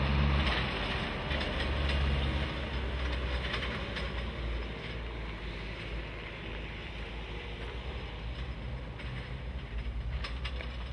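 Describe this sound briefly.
JCB Teletruck telescopic forklift's diesel engine running as the machine works.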